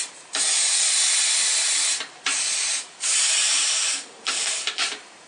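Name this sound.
spray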